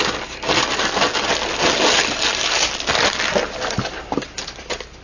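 Thin plastic zip-top bag crinkling and rustling in quick, irregular handfuls as fingers rummage through the soft plastic lures inside. It dies away near the end.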